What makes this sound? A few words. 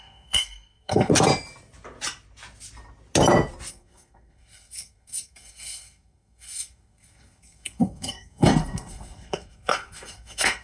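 tractor engine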